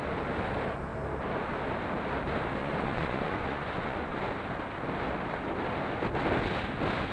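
Wind rushing steadily over the camera microphone on a moving motorcycle, with the motorcycle's engine running underneath.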